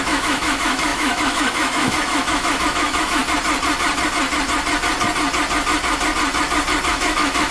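2012 Ford F-150's 3.5-litre EcoBoost V6 cranking on the starter with an even, rhythmic pulse, not catching. A crank no-start: fuel rail pressure reaches only about 200 psi against 1250 desired, too low for the direct-injected engine to fire.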